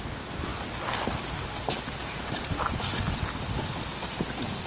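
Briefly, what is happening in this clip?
Hoofbeats of a ridden horse moving over a dirt arena surface: irregular dull thuds.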